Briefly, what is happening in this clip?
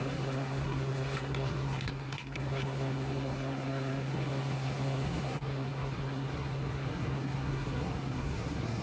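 Steady low hum of idling vehicle engines.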